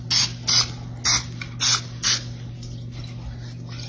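Aerosol can of Pam cooking spray giving five quick, short sprays in the first two and a half seconds, then stopping.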